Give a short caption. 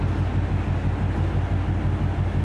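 Heavy machinery running steadily: a deep, even hum with a fast rumbling texture and no change in level.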